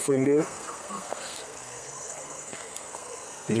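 Steady high-pitched chirring of insects, heard under a man's voice briefly at the start and again near the end.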